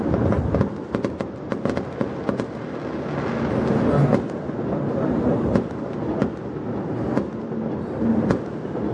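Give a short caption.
Aerial fireworks bursting: many sharp bangs and cracks come in quick, irregular succession over a continuous low rumble of booms.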